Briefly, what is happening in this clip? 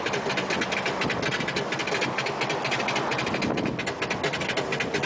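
A car driving, heard from inside: engine and road noise with a dense, fast clatter.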